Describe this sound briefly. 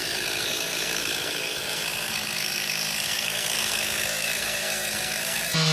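Gasoline chainsaw running.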